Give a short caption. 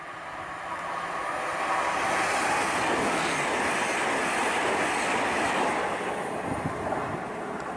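A passenger train passing on the main line.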